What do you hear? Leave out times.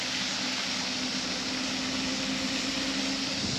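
Wind blowing across the microphone, a steady rush.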